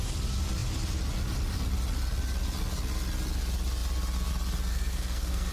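Loud outro soundtrack: a steady, low rumbling drone with a buzzing, motor-like edge.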